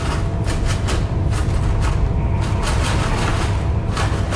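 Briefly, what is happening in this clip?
Plastic bag of soft brown sugar crinkling and rustling as it is tipped and shaken to empty the sugar into a glass bowl. The crackles are faint and come in irregular clusters.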